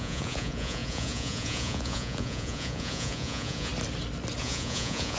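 Sweet potato leaves and vines rustling as a gloved hand pushes through the dense foliage, with faint scattered crackles over a steady low hum.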